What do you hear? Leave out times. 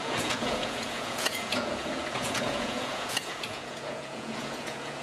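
ADR LAB8501 deposit-label labelling machine running: its conveyor and drives make a steady mechanical hum, broken by frequent irregular clicks and knocks of aluminium cans bumping along the conveyor and past the labelling head.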